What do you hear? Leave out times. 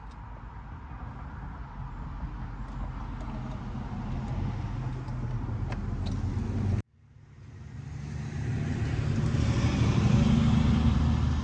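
Small clicks and metallic clinks of a screwdriver and wire ends being worked on a wall outlet receptacle's terminal screws, over a steady low rumble.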